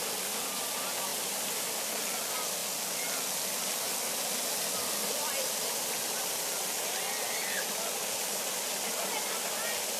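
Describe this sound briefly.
Splash-pad water showers and spray fountains running steadily, a continuous hiss of falling water on the pad. Children's voices and shouts come through faintly over it.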